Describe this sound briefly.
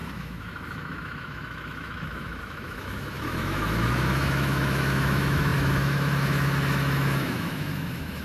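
Kubota M6040SU tractor's diesel engine running under load as it drives a rotary tiller through wet paddy mud. The engine note and loudness change abruptly several times.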